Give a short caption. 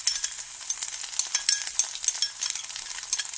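Onions and ginger-garlic paste sizzling in hot oil in a kadai, a steady crackle with many small pops, while a steel spoon stirs and the sauce slurry is poured in.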